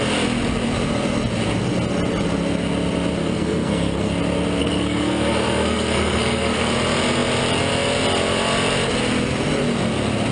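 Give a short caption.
Stock car's engine running hard from inside the cockpit, its pitch climbing and falling as the car accelerates on the straights and backs off into the turns. The driver describes the engine as sick and going south during this race.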